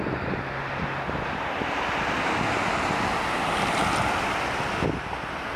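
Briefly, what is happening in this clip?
Diesel locomotives of a CN freight train running as the train approaches, a steady low engine drone with a rumble of traffic-like noise.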